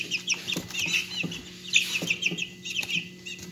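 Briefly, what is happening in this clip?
A brood of young, partly feathered chicks peeping continuously in quick, high chirps, with scattered sharp taps as they peck at a plastic trough feeder. A steady low hum runs underneath.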